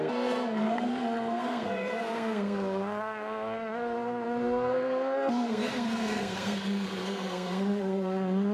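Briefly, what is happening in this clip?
Rally car engines revving hard on a special stage, the pitch rising and falling over and over as the driver shifts and lifts.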